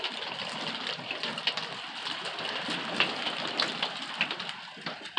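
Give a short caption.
Hail and rain hitting the roof of an RV, heard from inside: a steady hiss of rain with many sharp ticks of hailstones.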